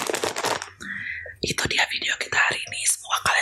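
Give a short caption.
A woman whispering in Indonesian close to a microphone, ASMR-style.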